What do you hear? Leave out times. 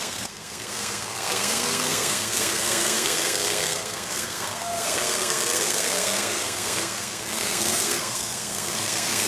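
Several full-size demolition derby cars' engines revving hard at once, their pitches rising and falling as the drivers floor them, with dull crashes of cars hitting each other now and then.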